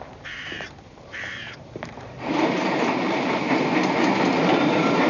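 Electric tram running on street rails. It starts quieter, with two short high-pitched calls. From about two and a half seconds in, a steady, louder rumble and rattle of wheels on the track takes over.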